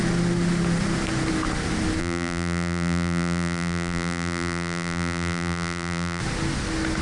Haki village - (binaural) car radio, grass trimmer and white stork
morning soundscape near a South-Estonian country house (binaural)